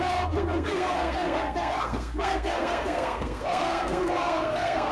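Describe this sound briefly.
A group of teenage boys performing a haka: loud shouted chanting in unison, phrase after phrase, punctuated by sharp hits.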